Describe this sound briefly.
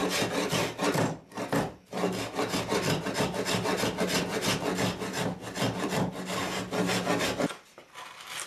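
Hand tools carving and scraping the wooden plate of a viola.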